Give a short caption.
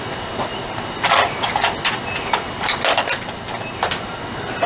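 Irregular clicks, knocks and short clatters of hands working on the sawmill's metal parts.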